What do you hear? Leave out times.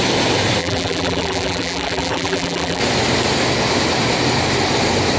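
Steady rushing of a flood-swollen river as its current swirls past a bridge pier.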